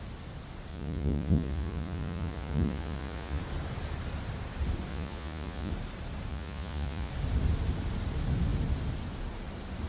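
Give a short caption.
Thunderstorm: steady rain with rolling thunder.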